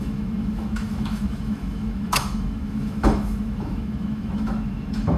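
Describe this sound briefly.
Sharp clicks and knocks of an office door being worked.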